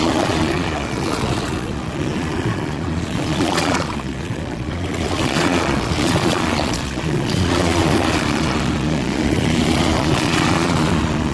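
Small waves breaking and washing up a sandy, pebble-strewn shore, the surf swelling every couple of seconds, with wind on the microphone.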